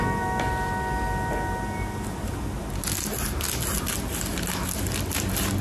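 The last notes of a strummed acoustic guitar ring out and fade. From about three seconds in, a run of small irregular clicks and crackles follows, like crinkling or handling something close to the microphone.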